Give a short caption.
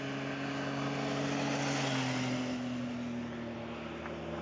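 Touring motorcycle riding past.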